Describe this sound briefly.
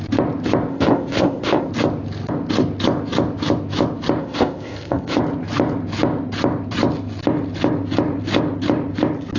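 Kitchen knife shredding cabbage on a plastic cutting board.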